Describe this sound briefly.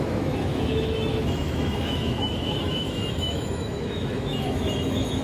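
Busy city street traffic: a loud, steady mix of engines and tyres.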